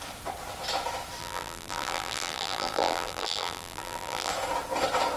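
Rolling pizza-cutter wheel crunching through a crunchy pizza crust and scraping on a wooden cutting board, in a series of irregular back-and-forth strokes with a few sharp clacks.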